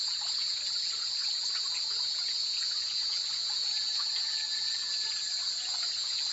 種瓜坑溪, 成功里 Puli Township - early morning
Insects sounds, Cicadas cry, Sound of water, Chicken sounds
Zoom H2n Spatial audio
Nantou County, Taiwan, 13 July 2016